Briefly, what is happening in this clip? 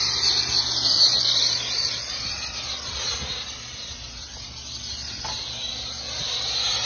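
Brazing torch flame hissing steadily as copper refrigerant line joints are brazed with silver-bearing solder, over the steady hum of a neighbouring rooftop condenser that is running.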